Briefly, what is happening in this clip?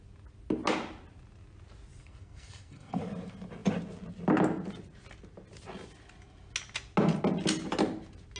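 Irregular metal clunks and knocks from the split coupling of a Grundfos NBS end-suction pump being fitted by hand around the pump shaft.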